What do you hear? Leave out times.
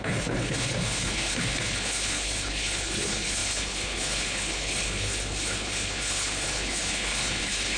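A mallet tapping on the metal frame and nozzle brackets of a bottle-filling machine as they are set into place.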